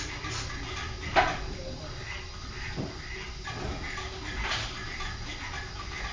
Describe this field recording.
ANCORA, cultural space and gathering point for the Tsonami festival, people preparing food, ambience, (Son PCM D50, DPA4060)